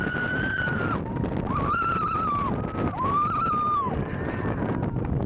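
Roller coaster riders screaming in three long, high cries, each about a second and dropping in pitch at its end, with a fainter fourth near the end, over the rumble of the coaster train on its track and wind on the microphone.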